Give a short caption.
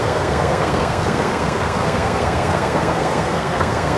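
Shallow river babbling over a stony gravel bed: a steady, even rush of flowing water.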